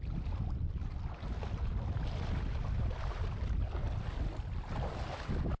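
Wind buffeting the microphone with a heavy rumble over the wash of sea waves. It cuts off suddenly near the end.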